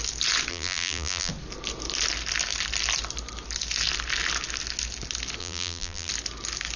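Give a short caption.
Sea squirt bibimbap of rice and raw vegetables being stirred and mixed with a spoon in a glass bowl.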